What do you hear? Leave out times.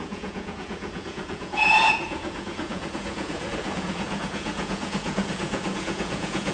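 Steam locomotive chuffing as it climbs toward and under a bridge, its exhaust beats growing steadily louder.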